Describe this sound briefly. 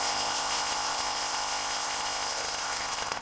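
Wilesco D415 model steam tractor's steam engine running fast under live steam, a rapid mechanical chatter with a rattling vibration that the owner thinks comes from the drive wheel.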